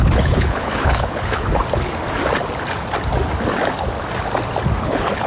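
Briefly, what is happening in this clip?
Wading footsteps through shallow flood water on a street: irregular splashing and sloshing, with some wind rumble on the microphone.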